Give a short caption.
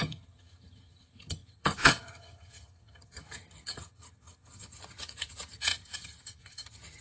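Ink blending tool dabbed on an ink pad and worked over paper on a glass craft mat: light taps and rubbing.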